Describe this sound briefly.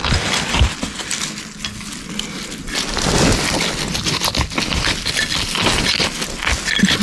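Hand weeder and fingers digging and prying in dry leaf litter and wood-chip mulch: a run of crackling rustles and scrapes as a small weed's root is worked loose and pulled out.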